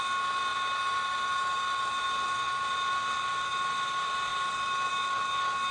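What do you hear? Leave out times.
A steady, high machine whine over a hiss, holding one pitch without change.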